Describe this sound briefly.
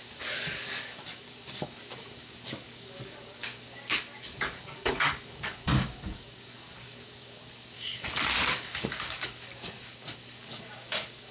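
Scattered knocks, clicks and rustling of someone moving about a small room.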